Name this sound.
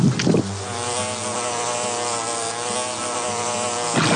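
fly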